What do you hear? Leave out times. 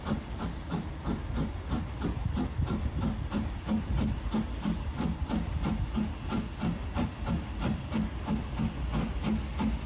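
Class 4F steam locomotive pulling into the station, a steady rhythmic beat with steam hiss, growing louder as it draws near and passes close.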